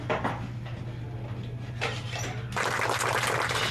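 Wooden window trim being handled: a few light knocks, then a loud rattling scrape lasting about a second near the end, over a steady low room hum.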